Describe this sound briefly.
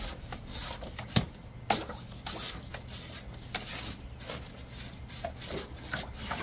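Screw-together drain rods being worked along a blocked drain pipe.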